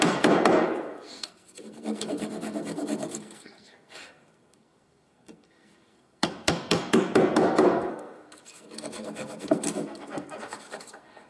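Rapid light tapping in several bursts, with a quiet gap in the middle, as an eighth-inch dowel pin is driven through the holes of an aluminium fret-slotting template into a guitar neck.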